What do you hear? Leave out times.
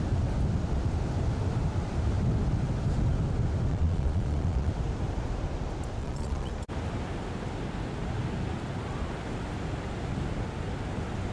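Loud, steady rushing noise of ocean surf and wind on the microphone, heaviest in the low end.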